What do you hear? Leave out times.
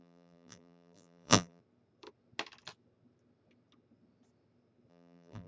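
Scattered sharp metallic clicks and clatter as a Yale five-pin dimple padlock and its picking tools are handled.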